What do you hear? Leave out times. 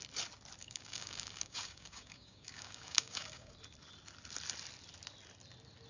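Crunchy crystal-bead slime being squeezed and stretched by hand, its beads giving irregular crackles and pops. The slime is slightly stiff from a little too much activator.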